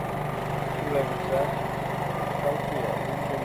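An engine running steadily at idle, a low even hum, with voices of people working over it.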